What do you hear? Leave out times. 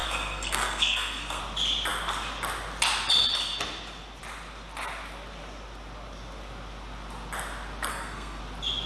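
Table tennis ball clicking off paddles and the table in runs of quick strokes, with pauses between points.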